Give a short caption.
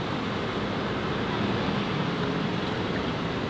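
Steady city street traffic noise: a continuous wash of passing vehicles.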